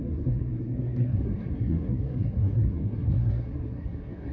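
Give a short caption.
Electric passenger train running at speed, heard from inside the carriage: a steady low rumble with a faint steady high whine and occasional clicks.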